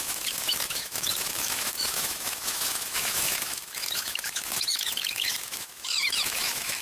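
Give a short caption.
Heavy canvas and plastic tarpaulin rustling and flapping in irregular bursts, with scattered knocks, as a large army tent is pulled over its frame and raised.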